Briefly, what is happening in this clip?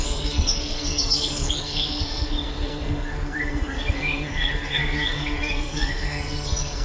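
Bees buzzing steadily, with birds chirping in quick bursts over the hum.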